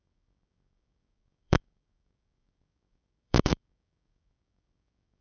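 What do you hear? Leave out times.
Short crackles of radio static from an analog 5.8 GHz video link's received audio, about five of them at uneven gaps with dead silence between.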